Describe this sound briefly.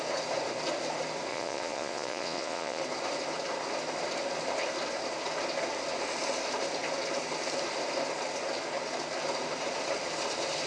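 Steady heavy rain falling: an even rushing noise with scattered drop ticks.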